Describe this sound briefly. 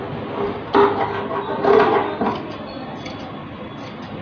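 Large tailoring scissors cutting through T-shirt knit fabric on a tabletop.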